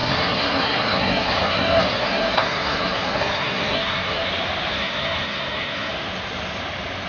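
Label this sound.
freight train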